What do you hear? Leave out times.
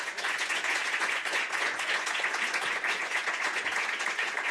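The last chord of an upright piano fades out.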